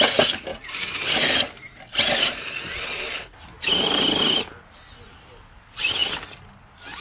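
Radio-controlled rock crawlers' electric motors and geared drivetrains whining in short stop-start bursts of throttle as the trucks climb over rocks. One longer, steadier burst comes about halfway through.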